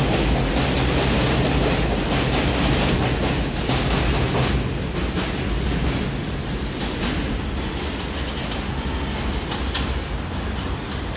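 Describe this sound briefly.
R142 subway train accelerating out of an elevated station.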